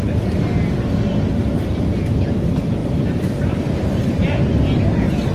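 Outdoor street ambience: a steady low rumble with faint voices of passers-by.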